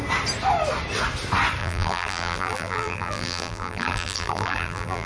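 Kennelled American bully dogs whining and yipping, several short calls, one a falling whine about a second in.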